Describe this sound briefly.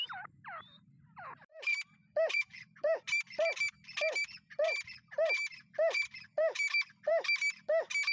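Grey francolin calling.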